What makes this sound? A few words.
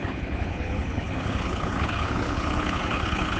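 diesel engine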